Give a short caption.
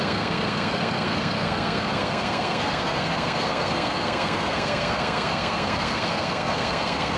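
A vehicle engine idling steadily.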